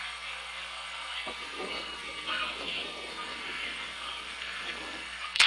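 Steady low hum with an even hiss of background noise; a voice starts just before the end.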